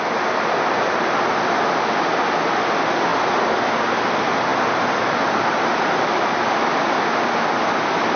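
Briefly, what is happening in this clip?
Forrest Manufacturing Model 230 vertical bandsaw running free with no cut, its high-speed 3/4-inch scallop-edge knife blade and wheels giving a steady, even rushing noise.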